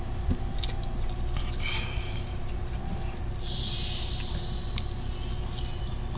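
Chewing fried chicken close to the microphone, with many small wet mouth clicks. A louder crunchy, crackling bite comes about four seconds in.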